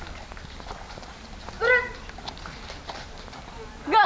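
A woman's shouted marching-drill command: one short, high call about two seconds in, with a few faint taps around it.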